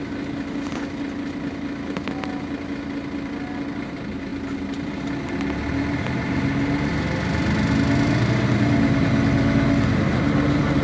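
Mercedes-Benz Citaro city bus's diesel engine running with a steady hum, growing louder from about six seconds in.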